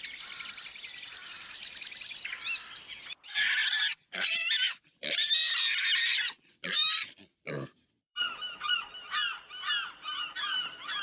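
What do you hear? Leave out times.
Gulls calling in several bursts of harsh, repeated cries with short gaps between them.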